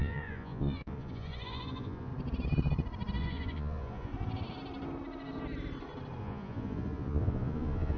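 Indistinct distant shouts and calls of children and onlookers across an open playing field, rising and falling over a steady background murmur, with a brief break just before the end.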